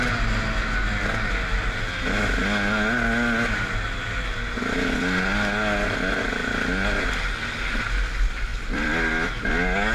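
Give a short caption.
KTM 125 SX two-stroke motocross engine revving hard and easing off again and again, its pitch climbing and dropping with each throttle and gear change.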